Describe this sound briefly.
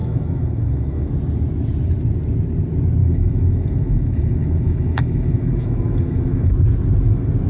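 Car engine and cabin noise heard from inside the vehicle: a steady low idle rumble.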